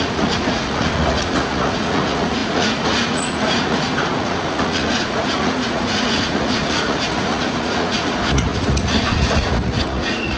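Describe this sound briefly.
Bulk-loading conveyor and chute running over a barge hold: a continuous clattering hiss with a steady low hum.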